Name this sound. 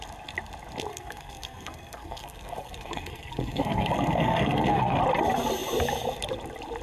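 water lapping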